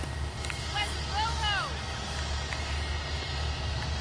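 Airbus A321 jet engines running at a distance, a steady low rumble with a faint hiss over it, while a high-pitched voice calls out briefly about a second in.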